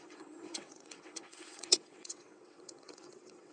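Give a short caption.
Light scattered clicks and taps of a small tool and a removed gear-shift lever assembly's plastic and metal parts being handled and worked on.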